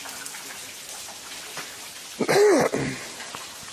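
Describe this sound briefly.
Steady patter of falling water drops, with scattered small drip ticks.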